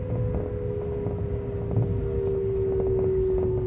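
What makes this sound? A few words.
train inverter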